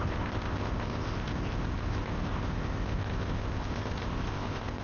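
Steady rain with many small, sharp raindrop ticks over a low, steady rumble of city traffic on a wet street.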